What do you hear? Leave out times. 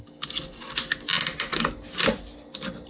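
Scissors cutting through a stiff plastic blister pack: irregular snipping clicks and crackling of the plastic, with a few low thumps as the package is handled on the tabletop.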